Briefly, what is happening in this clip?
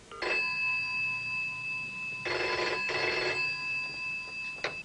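Office telephone ringing: two short chirps.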